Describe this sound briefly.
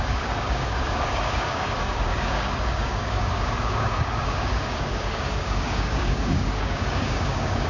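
Thunderstorm ambience: a steady rushing of wind and rain.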